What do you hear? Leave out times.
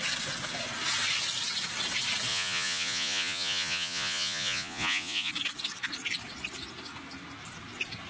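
Battered chicken deep-frying in hot oil: a steady sizzle full of crackles and small pops.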